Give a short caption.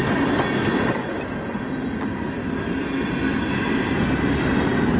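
Freight cars of a manifest train rolling past: steel wheels rumbling and clicking over the rail joints, with a thin high ringing from the wheels and a few sharp clanks.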